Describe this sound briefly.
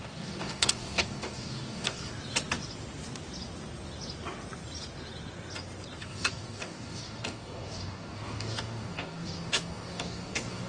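Irregular light metallic clicks and taps of steel drum-brake hardware being handled as the parking-brake adjuster assembly is fitted back onto the backing plate.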